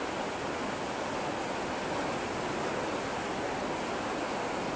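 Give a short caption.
Steady, even rushing noise aboard the coastal ship MS Finnmarken under way, the sound of water and air moving past the ship, with a faint low hum underneath.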